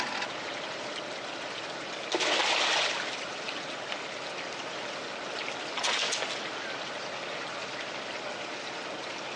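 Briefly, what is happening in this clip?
Steady trickle and splash of running water in a garden pond. A few short loud splashes break through it.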